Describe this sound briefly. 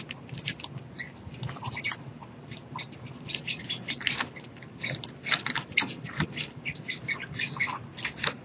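A small parrot cracking and eating seed at its food dish: a rapid, irregular run of tiny crisp clicks and crunches, mixed with soft bird chirps.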